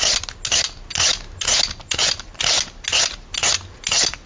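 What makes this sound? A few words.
peeler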